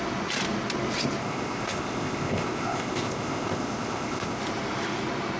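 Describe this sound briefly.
Steady in-car background hum from the running car or its ventilation.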